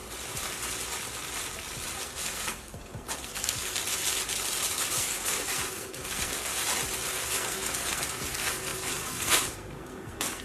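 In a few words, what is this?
plastic wrapping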